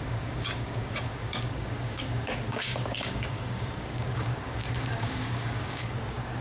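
Irregular small clicks and taps, about a dozen, from handling things, over a steady low hum.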